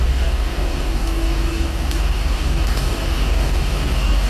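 Steady low hum with a hiss over it, and a few faint clicks about a second apart.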